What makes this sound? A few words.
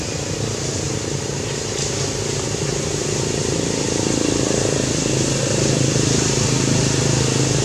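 engine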